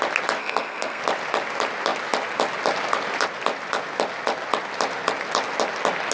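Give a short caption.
Audience applauding: a dense patter of many hands.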